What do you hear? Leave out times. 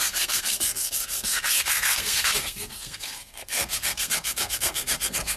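Sandpaper rubbed over the Hindustan Ambassador's steel body panels and body-filler patches in rapid back-and-forth strokes while the body is prepared for paint.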